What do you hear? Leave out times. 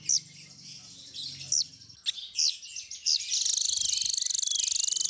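Blue nuthatch calling: rapid runs of sharp, high chirps and trills in dense bursts.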